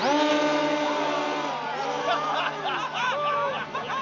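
A person's voice lets out a long call that rises and then holds for about a second and a half. Several people then laugh and chatter over one another.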